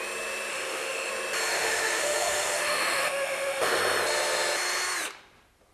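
Cordless drill running into a mango wood slab at a steel table leg's mounting plate: one motor whine of about five seconds that steps up in speed about one and a half seconds in, shifts a couple more times, and stops suddenly near the end.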